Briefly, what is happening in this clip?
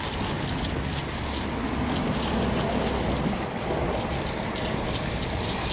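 Small waves washing and splashing against a rocky shoreline.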